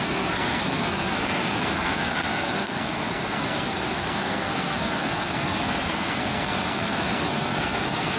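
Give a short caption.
Steady rushing of flood water released through one wide-open spillway gate of a large masonry dam, plunging down the spillway face into the river with heavy spray.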